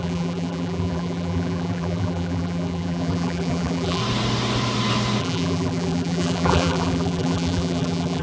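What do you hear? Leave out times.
Coffee vending machine dispensing into a paper cup: a steady electric hum from its motor and pump.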